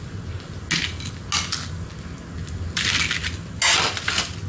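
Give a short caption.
A metal utensil clinking and scraping against an air fryer's basket and a ceramic plate as cheese hot dogs are lifted out: a few short separate clinks.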